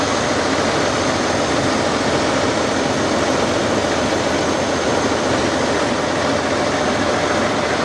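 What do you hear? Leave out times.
Peterbilt 389 semi truck's diesel engine idling steadily, with a thin steady whine over the idle.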